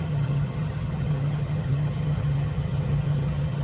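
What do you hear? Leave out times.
Steady low hum of a vehicle engine idling.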